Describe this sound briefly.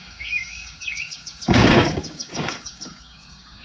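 Birds chirping and singing throughout.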